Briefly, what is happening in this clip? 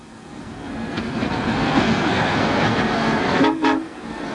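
Diesel locomotive air horn sounding the grade-crossing signal: two long blasts, one short and a final long.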